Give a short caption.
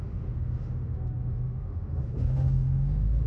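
Car driving, heard from inside the cabin: a steady low rumble of engine and road noise.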